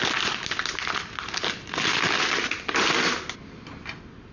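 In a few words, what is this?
drill press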